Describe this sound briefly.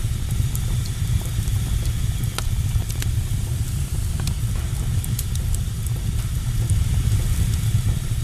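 Crackling fire: a steady low rumble of flames with scattered sharp crackles and pops.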